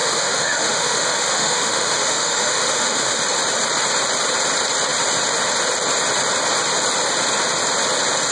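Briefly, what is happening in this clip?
Belt-driven grain threshing machine, powered by a steam engine, running steadily under load as bundles are fed in, a continuous rushing noise from the separator and the straw blowing out of its blower pipe.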